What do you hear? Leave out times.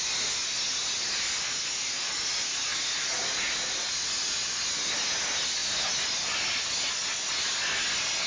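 Diesel steam cleaner spraying a loud, steady jet of steam, an unbroken hiss.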